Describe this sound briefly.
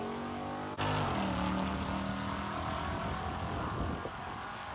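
Drag car engine at full throttle, accelerating hard down the strip.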